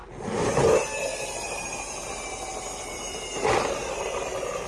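A push-along toy police car whirring steadily as it is shoved and rolls across a tile floor, its whir slowly falling in pitch. There is a knock about a second in and another just before four seconds.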